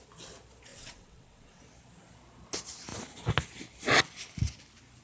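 Three short bursts of rustling, then after a pause a few dull thumps and one sharp knock.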